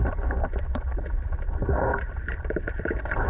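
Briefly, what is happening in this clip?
Muffled underwater sound picked up by a camera in its waterproof housing below the surface: water gurgling and sloshing around the housing, with irregular clicks and knocks and a faint steady hum beneath.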